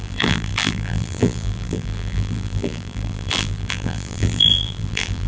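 Scattered clicks and knocks from handling a heat press's handle and pressure knob, about half a dozen spread over the span, with one short high tone about four and a half seconds in.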